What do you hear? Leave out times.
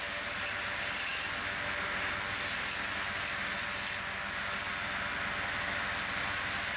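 Tractor engine running steadily while a tractor-mounted B.M.V. FL200P pruning cutter bar trims apple trees, with a dense stream of sharp snapping clicks as branches and twigs are cut.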